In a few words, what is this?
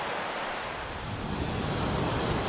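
wind and waves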